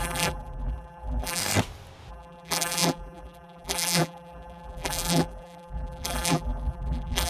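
Stick-welding arc from a homemade welder built from a refrigerator compressor's motor coil, sizzling in short bursts about once a second as the rod is struck and pulled off again, seven times, with a steady low hum between bursts.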